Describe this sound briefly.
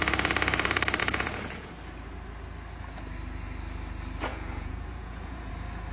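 Tractor-mounted hydraulic olive trunk shaker vibrating an olive tree.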